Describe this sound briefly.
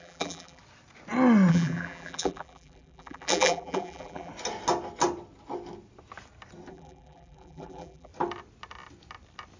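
Metal clicks and clinks of a wrench working a lathe's levelling screw at its foot, turned to put more load on a light corner while levelling the lathe.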